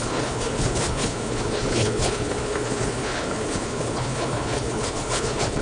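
Large soft watercolour brush stroking water across watercolour paper: a few soft, brief brushing sweeps, wetting the sheet so the colours will spread.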